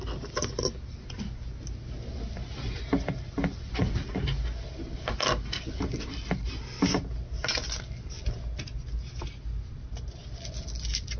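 Small clicks, ticks and scratches of hands working a shielded Cat 6 cable and its small metal and plastic jack parts on a desk. One sharp, loud snap comes about five seconds in as a white plastic termination piece is pressed down. A faint low hum sits under it all.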